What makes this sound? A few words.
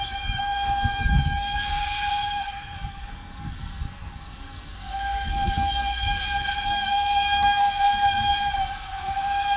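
train whistle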